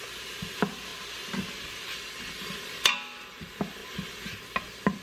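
A wooden spoon stirs onion and garlic frying in the stainless steel inner pot of an electric pressure cooker. The spoon knocks sharply against the pot again and again, over a steady sizzle. The loudest knock, a little over two and a half seconds in, rings briefly off the metal pot.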